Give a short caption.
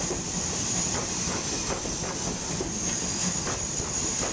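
New York City subway train on an elevated curve, its steel wheels squealing in thin, steady high tones over a rumble and clatter of wheels on rail.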